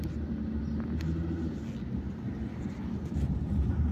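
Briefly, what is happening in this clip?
Car cabin road noise while driving: a steady low rumble of tyres and engine.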